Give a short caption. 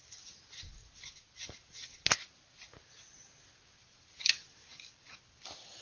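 Mostly near silence with a few faint clicks and taps.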